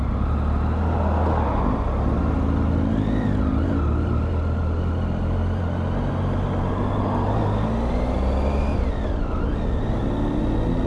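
2013 Triumph Tiger 800's three-cylinder engine running under way at town speed, its note rising twice, about two and a half seconds in and again over the last few seconds, over steady road noise.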